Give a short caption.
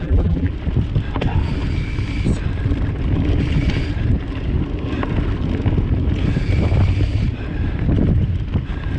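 Mountain bike rolling fast along a dirt singletrack: tyre noise and the bike rattling and knocking over small bumps, with wind buffeting the microphone.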